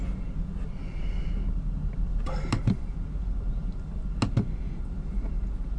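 Sharp clicks from the rotary push-knob of a Truma iNet control panel being turned and pressed, a few at a time spread over several seconds, over a steady low hum.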